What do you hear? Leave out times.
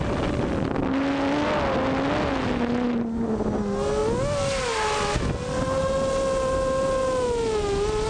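A mini hexacopter's six Tiger MN1806 2300kv brushless motors spinning GemFan 5x3 two-blade propellers, a loud steady whine whose pitch rises and falls again and again as the throttle changes. It is heard through the onboard GoPro, with wind rushing over its microphone.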